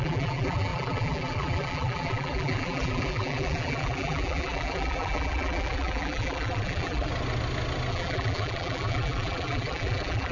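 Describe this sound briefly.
John Deere 6125R tractor's four-cylinder diesel engine idling steadily, heard from inside the cab.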